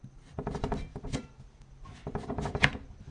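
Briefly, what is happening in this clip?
Chef's knife slicing a raw carrot into thin lengthwise slabs on a plastic cutting board. Each cut is a short scrape through the carrot ending in a sharp knock of the blade on the board, about ten knocks at an uneven, unhurried pace.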